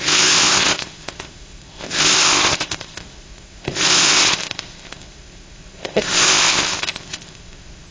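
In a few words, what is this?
Roman candle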